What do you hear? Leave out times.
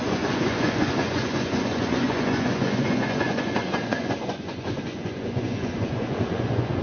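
Freight train of open wagons and tank cars rolling past: a steady rumble of steel wheels on rail with a clickety-clack over the rail joints.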